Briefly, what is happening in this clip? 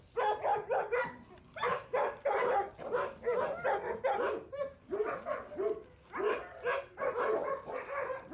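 A pack of dogs barking together, the barks overlapping in a dense, almost unbroken chorus with only brief lulls.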